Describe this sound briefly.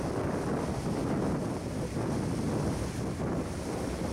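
Double-stack intermodal train rolling past on a bridge: a steady rumble of container cars and wheels on rail, with wind buffeting the microphone and the rush of a small creek waterfall.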